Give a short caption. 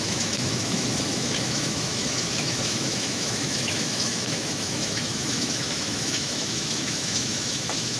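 Steady rain falling, heard as an even hiss with scattered small ticks of drops.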